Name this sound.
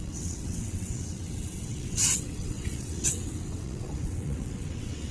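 aerosol spray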